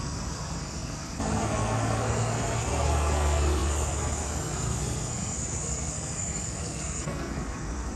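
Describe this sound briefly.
Street traffic.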